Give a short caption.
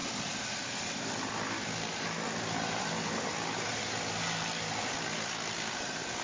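Tornador air-powered cleaning gun blowing a steady hiss of compressed air and cleaner over an engine bay, with a steady low motor hum underneath.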